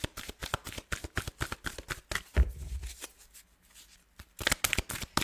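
A deck of oracle cards being shuffled in the hands, making a rapid patter of card flicks. About two and a half seconds in there is a single low thump, and after a short pause the shuffling starts again.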